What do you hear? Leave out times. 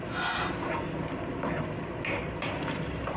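Wooden spatula scraping ketchup out of a small jar into a pot of sauce, with scattered light taps against the jar and a faint sizzle from the pot.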